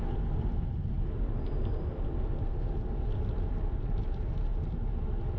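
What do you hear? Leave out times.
Steady rushing noise of a moving bicycle: wind buffeting the camera's microphone, with tyres rolling on asphalt.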